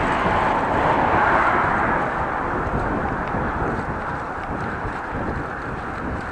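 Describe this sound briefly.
Steady road noise from cycling on a brick bike path.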